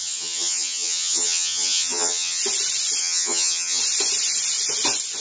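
Brinjal pieces sizzling steadily as they fry in mustard oil in a non-stick pan. A wooden spatula stirs and scrapes them in short strokes, roughly two a second.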